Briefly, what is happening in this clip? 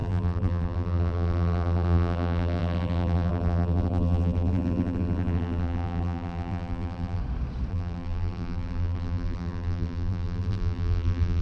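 Roadside traffic noise under a heavy low rumble of wind on the microphone.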